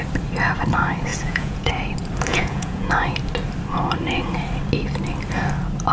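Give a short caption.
Close-miked ASMR mouth sounds: soft breathy whispering broken up by many sharp, wet mouth clicks and pops, right at the microphone.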